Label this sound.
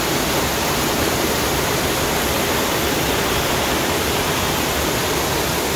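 stream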